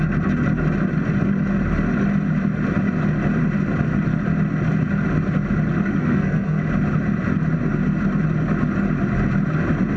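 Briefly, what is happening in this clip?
Combine harvester running close up, heard at its header.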